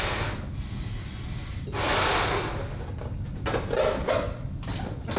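A person blowing up a rubber balloon: two long breaths into it, each about a second, then several sharp squeaks and rubbing sounds of the rubber being handled at the neck in the second half, the loudest about three and a half seconds in.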